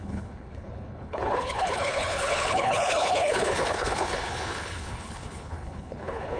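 RC drag boat's twin Leopard 2860 brushless electric motors and props taking off at full throttle about a second in: a sudden high whine with the hiss of spray. It peaks after a couple of seconds and then fades as the boat runs away across the water.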